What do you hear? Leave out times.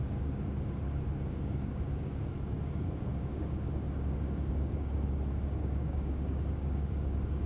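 Interior sound of a 2009 NABI 416.15 (40-SFW) transit bus with its Caterpillar C13 ACERT diesel engine running, a steady low rumble.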